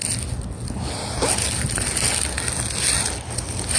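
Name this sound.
footsteps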